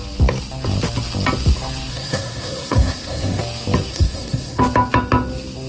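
Chopped onions and spices sizzling in a nonstick frying pan while a wooden spatula stirs and scrapes them, with a quick run of sharp knocks about five seconds in.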